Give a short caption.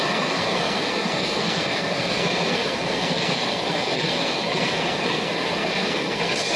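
Container freight train hauled by an EF210 electric locomotive rolling away along the track, the wagons' wheel-and-rail noise slowly fading.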